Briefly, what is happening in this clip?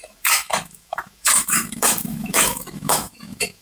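Close-miked eating of crispy fried chicken.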